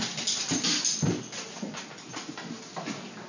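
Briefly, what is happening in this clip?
Airedale dogs in a wire pen.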